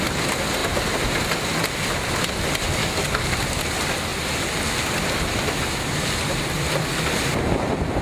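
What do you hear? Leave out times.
Heavy thunderstorm rain pouring down in gusting wind.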